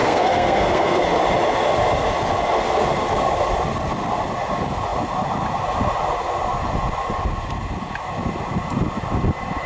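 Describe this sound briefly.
Freight train of BOXN open wagons rolling past at close range: wheels rumbling on the rails, with a steady high ring over the rumble.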